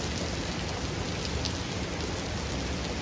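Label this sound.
rain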